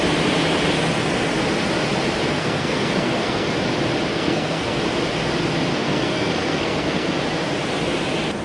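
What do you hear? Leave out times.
Large vertical electric pump motors running in a pumping station, a loud, steady machine noise.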